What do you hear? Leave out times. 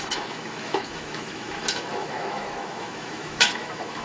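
Electric popcorn popper running with a steady noise, kernels popping against its clear plastic dome as sharp pops.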